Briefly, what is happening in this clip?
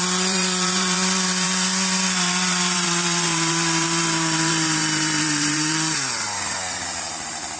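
Two-stroke gas chainsaw held at high revs while cutting into a resin-rich pine fatwood stump.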